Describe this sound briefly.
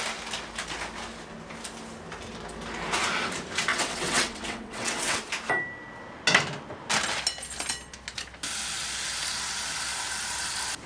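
Kitchen handling sounds: a plastic bag of dried rice noodles rustling and crinkling.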